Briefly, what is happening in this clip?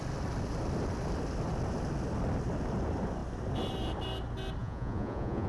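Auto rickshaw moving along a road: a steady, loud rumble of its small engine and road noise inside the open cabin.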